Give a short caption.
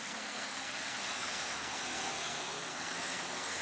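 Cars driving slowly through a flooded street.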